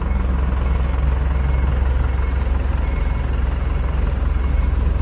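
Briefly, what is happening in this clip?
Road traffic on a street: a steady low rumble of engines and tyres.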